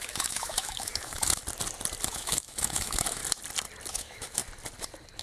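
Fishing keepnet, with fish inside, being hauled out of the water through bankside grass and reeds: a dense, irregular rustling and crackling of wet mesh and stems that stops shortly before the end.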